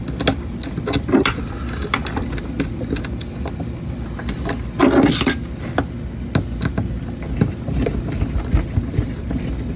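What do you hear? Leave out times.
Small clicks and clatters of a toy train chassis and its wheels being handled and fitted by hand, with a few louder rattling knocks.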